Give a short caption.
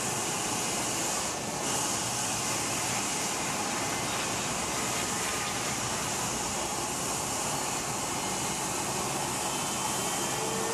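McDonnell Douglas MD-83 jet airliner's two rear-mounted Pratt & Whitney JT8D turbofans at takeoff power as the aircraft accelerates down the runway. A loud, steady jet noise with a strong hiss, holding level throughout.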